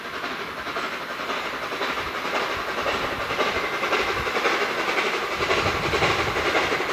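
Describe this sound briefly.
Steam locomotive 60103 Flying Scotsman, a three-cylinder LNER A3 Pacific, working a train towards the listener.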